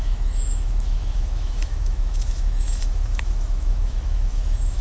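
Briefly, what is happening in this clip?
Steady low wind rumble on the microphone, with scattered sharp clicks and taps as a gull pecks and tugs at chicken scraps on a rock right beside it.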